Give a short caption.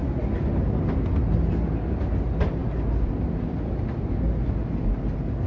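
Steady low rumble of outdoor background noise with a faint hum, a few soft clicks and faint distant voices.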